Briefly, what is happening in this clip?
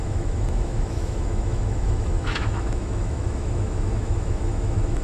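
Steady low rumble with an even hiss from workshop ventilation, with a thin high whine running underneath.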